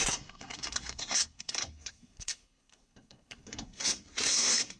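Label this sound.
impact wrench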